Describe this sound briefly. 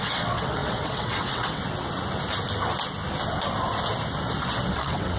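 Hands wiring boxwood bonsai branches: irregular small clicks and taps of wire and tools with soft rustling of the small-leaved foliage.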